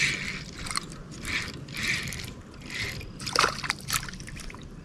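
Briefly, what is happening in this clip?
Water sloshing and dripping.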